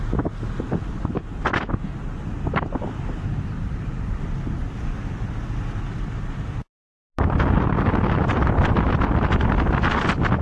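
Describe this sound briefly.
Strong wind buffeting the microphone: a loud rumble with repeated gusts.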